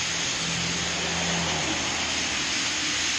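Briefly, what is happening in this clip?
A huge flock of European starlings passing overhead, thousands of calls blending into a steady, dense hiss.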